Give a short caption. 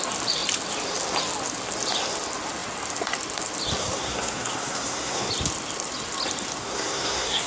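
A pot of stew simmering over an open wood fire.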